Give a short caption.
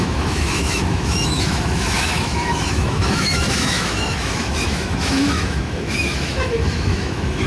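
Loaded freight train's wagons rolling past on a climbing grade.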